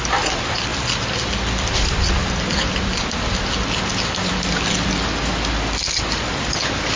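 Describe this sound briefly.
Vervet monkey chewing and biting into sweet potato: faint, irregular clicks of eating over a low steady hum.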